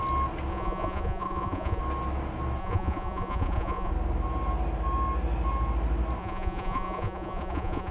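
Backup alarm on a Volvo wheel loader beeping steadily about twice a second as it reverses, stopping about seven and a half seconds in, over the low steady rumble of its diesel engine.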